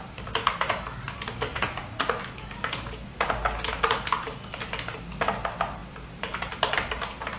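Computer keyboard being typed on, keys struck in short irregular runs.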